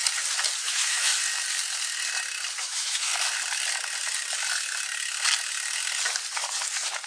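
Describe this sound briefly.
Mountain bike rolling fast over a dry dirt trail strewn with leaves.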